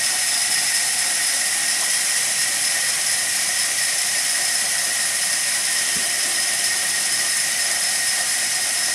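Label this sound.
band saw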